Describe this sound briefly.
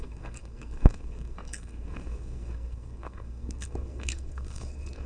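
Close-miked chewing of waffle fries: irregular crunching and wet mouth sounds full of small clicks.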